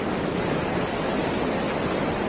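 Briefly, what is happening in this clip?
Steady rush of fast-flowing river water at a weir: an even hiss that does not change.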